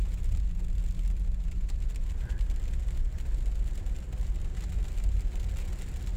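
Front-wheel-drive car driving on a snow-covered road, heard from inside the cabin: a steady low rumble.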